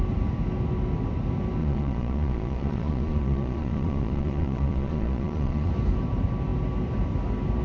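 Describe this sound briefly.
Jet airliner cabin while taxiing: a steady low rumble of the engines and rolling wheels with a faint steady hum.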